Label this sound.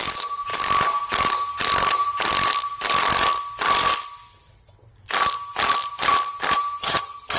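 impact wrench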